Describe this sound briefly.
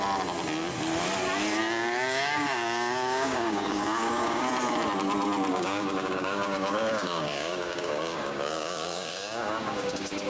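50cc two-stroke moped and motocross engines revving, their pitch repeatedly rising and falling as the bikes race and climb.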